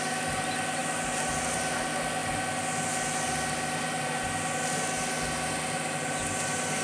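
Concrete mixer truck's diesel engine running steadily with a steady whine as the truck discharges concrete down its chute. It cuts off abruptly near the end.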